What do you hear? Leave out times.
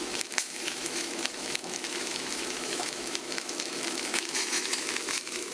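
Dry-aged ribeye steak sizzling in a hot skillet: a steady frying hiss dotted with crackles and pops.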